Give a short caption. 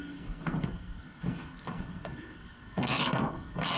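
Socket ratchet wrench undoing a 10 mm bolt on the wood chipper's metal back panel.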